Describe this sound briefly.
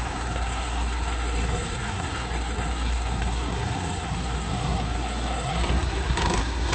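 John Deere 5210 tractor's diesel engine working hard under heavy load as it strains to drag a stuck, loaded trolley on a chain.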